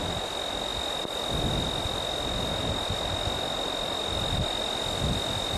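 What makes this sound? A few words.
insect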